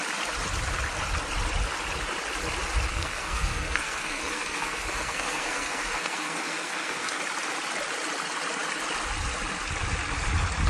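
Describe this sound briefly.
A stream running with a steady rushing sound.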